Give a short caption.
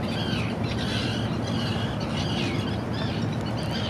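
A flock of seagulls calling, with many overlapping squawks and mewing cries over a steady low rumble.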